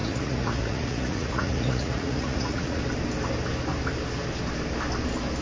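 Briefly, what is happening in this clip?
Aquarium filters bubbling and trickling, with many small bubble pops over a steady low hum.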